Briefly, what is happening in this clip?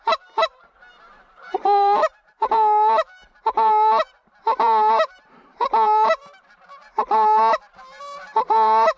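Goose honking, one voice at a time: a quick run of short honks.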